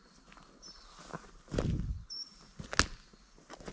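Footsteps through forest undergrowth, dry sticks and litter crackling underfoot, with a sharper snap of a stick about three seconds in.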